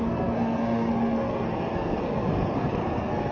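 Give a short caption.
Older three-phase commercial refrigeration compressors and their condenser fans running together.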